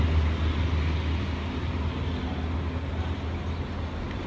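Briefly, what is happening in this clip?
Busy street traffic: a steady mix of running engines and tyre noise.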